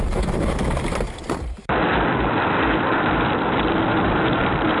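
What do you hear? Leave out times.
Steady road and wind noise inside a moving car, from dashcam recordings.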